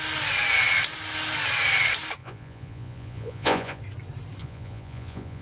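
Battery-powered Wirsbo PEX expansion tool running in two back-to-back cycles of about a second each, expanding the end of PEX pipe for a fitting. The motor's pitch drops at the end of each cycle, and it stops about two seconds in. A single sharp click follows, then faint handling.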